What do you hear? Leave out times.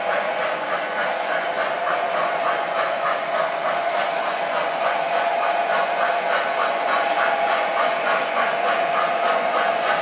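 MTH O-scale model trains running on the layout's track: a steady whirring hum of motors and gears with a fast rhythmic clatter of wheels over the rails.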